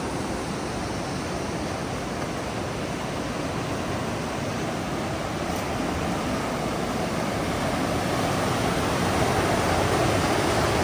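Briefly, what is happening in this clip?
Rushing water of the Green River over rapids, a steady dense rush.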